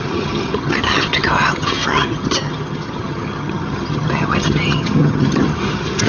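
A person whispering faintly close to the microphone, with a few sharp clicks in two short spells.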